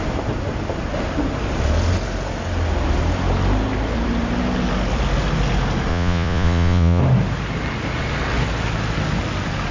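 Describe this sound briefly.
Mercedes-Benz C63 AMG's V8 engine revving in a few short rises and falls as it pulls away, over steady city traffic noise.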